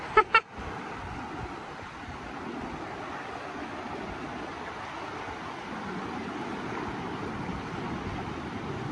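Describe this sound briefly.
River rapids rushing steadily over rocks.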